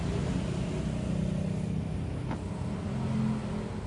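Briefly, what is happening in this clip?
A running engine's steady low drone.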